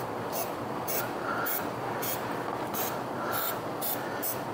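Short spritzes of CA glue activator from an aerosol can, about two quick hisses a second, sprayed onto fresh CA glue to cure it.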